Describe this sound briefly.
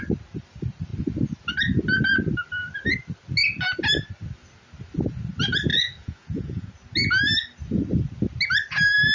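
Lutino cockatiel chattering in short warbling whistled phrases, one after another with brief gaps, over a dense patter of low rustles and knocks.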